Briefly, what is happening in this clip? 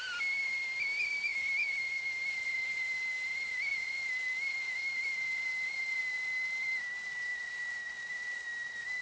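Whistling tea kettle at the boil.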